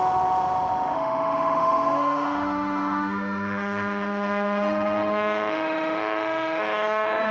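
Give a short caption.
Engine and propeller of a 123-inch AJ Laser radio-controlled aerobatic plane flying overhead, the pitch rising and falling with throttle through its manoeuvres.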